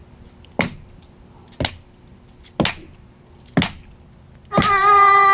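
Hands clapping a slow, steady beat, about one clap a second. From about four and a half seconds in, a child's voice joins and holds one long high note over the claps.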